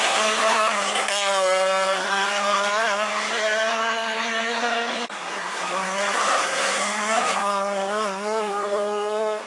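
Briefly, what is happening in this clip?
Small hatchback rally cars driven hard through tight tarmac corners one after another, their engines revving up and falling back between gearshifts, with tyre squeal.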